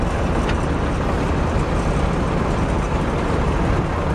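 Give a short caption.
Case 4-390 four-cylinder diesel engine of a 1989 Case 480E backhoe loader running steadily while the backhoe hydraulics lower the stabilizer legs and swing out the boom and bucket.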